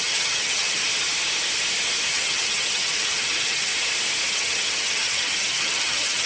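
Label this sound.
hiss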